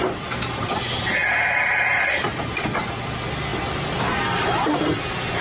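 1995 Enshu 650VX CNC vertical mill running: a steady machine hum with scattered clicks and knocks, and a loud high-pitched screech lasting about a second starting around a second in.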